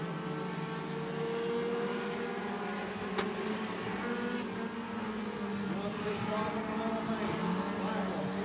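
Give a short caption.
Several dirt-track race car engines running hard around the oval in a heat race, their pitches rising and falling as they go into and out of the turns.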